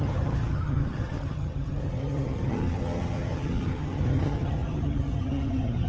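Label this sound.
motorcycle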